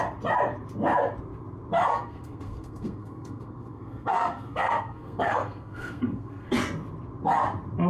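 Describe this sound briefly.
Poodle puppy barking.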